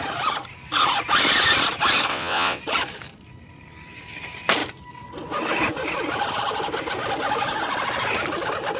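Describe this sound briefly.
Scale RC rock crawler's electric motor and gear train whirring as it climbs over rock, in spells of throttle.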